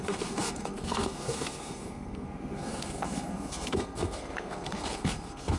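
Handling noises in a car's trunk: a carpeted trunk floor panel is lifted and moved by hand, giving scattered knocks, scrapes and thumps, with the two loudest thumps near the end.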